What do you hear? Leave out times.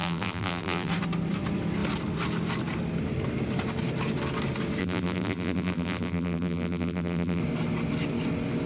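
A steady engine hum in the background, with frequent clinks and scrapes of a tapered roller bearing being handled and washed in a metal pan.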